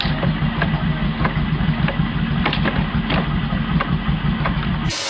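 Flywheel-driven log splitter with its engine running steadily, a sharp crack or knock about every two-thirds of a second as the machine strokes through the wood. About five seconds in it stops abruptly and a steady hiss of another machine takes over.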